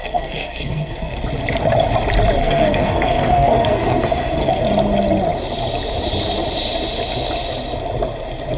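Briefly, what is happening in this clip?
Underwater ambience in a camera housing: a steady rushing, gurgling wash of water that swells and fades.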